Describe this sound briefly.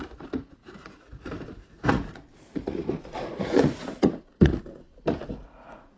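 Cardboard mini-helmet box and the clear plastic display case inside it being handled: irregular rustling, scraping and small knocks throughout.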